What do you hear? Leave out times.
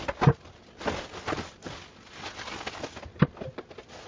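Foil-faced bubble insulation blanket crinkling and rustling in irregular bursts as it is wrapped and pressed around a hot water heater tank, with a few sharp knocks.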